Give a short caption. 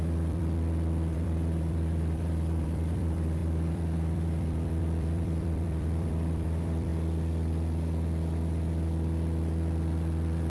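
Steady drone of a light single-engine propeller plane's engine and propeller in flight, heard from inside the cockpit, holding one even pitch and level throughout.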